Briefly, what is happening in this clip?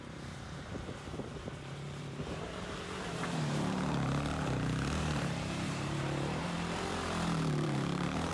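KTM 450 SX quad's single-cylinder four-stroke engine revving hard in repeated swells as the quad spins donuts on ice.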